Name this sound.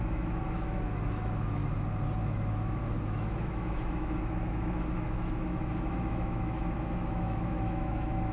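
tractor engine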